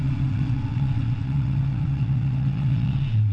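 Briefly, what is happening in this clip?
Kawasaki ER-6n's parallel-twin engine running steadily under way.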